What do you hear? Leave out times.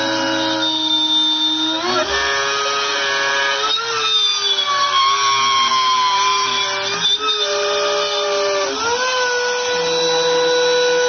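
Makita trim router on a benchtop CNC machine cutting a deep pocket in wood with a large roughing bit.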